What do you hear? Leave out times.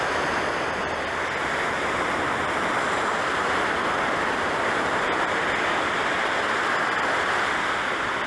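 Ocean surf.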